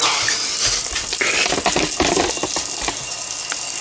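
Foam pool-noodle water blaster being worked with a bucket of water: a crackly hissing of water with scattered short knocks and clicks.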